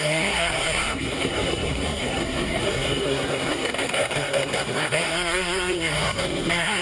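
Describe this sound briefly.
250cc two-stroke kart engine heard onboard, revving up and falling back again and again as the kart is driven through gear changes and corners.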